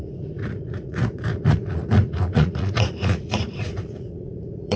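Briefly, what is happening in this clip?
Kitchen handling noises as a lemon and a plastic sugar tub are handled: separate knocks, clatters and scrapes.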